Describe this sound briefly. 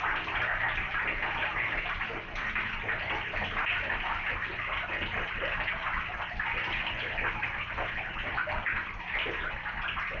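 Water running steadily into a part-filled bathtub, a continuous rushing hiss.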